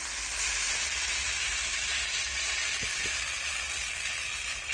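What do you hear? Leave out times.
Hot pan sizzling as a blended milk-and-flour liquid is poured onto shredded chicken sautéed in olive oil.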